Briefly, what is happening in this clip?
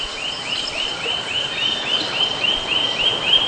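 A bird calling.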